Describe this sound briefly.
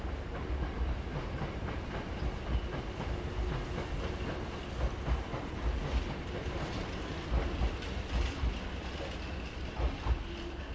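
Hankyu electric train pulling out of the platform, a heavy low rumble with wheels clattering over rail joints and points, the sound slowly fading as it draws away.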